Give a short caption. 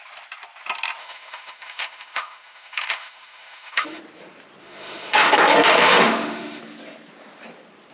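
Metal tools and parts clinking and tapping.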